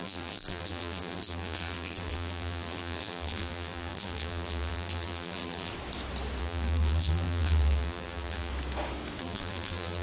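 Light, irregular clicks and ticks of a Phillips jeweler's screwdriver turning out the tiny case screws of a 9g micro servo, with the small plastic case being handled.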